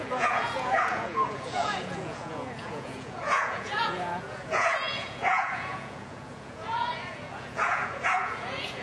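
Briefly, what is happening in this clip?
A dog barking repeatedly, about a dozen short barks at irregular intervals with a couple of brief pauses.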